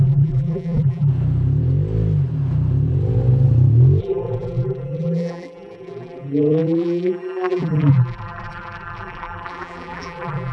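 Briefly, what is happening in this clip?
Lexus IS with a muffler-delete axle-back exhaust.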